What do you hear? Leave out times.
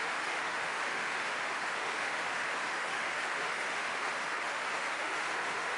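Large concert-hall audience applauding: dense, steady clapping that keeps up without a break.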